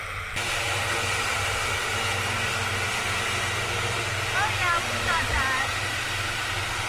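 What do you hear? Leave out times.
Short Skyvan's twin turboprop engines and propellers running steadily.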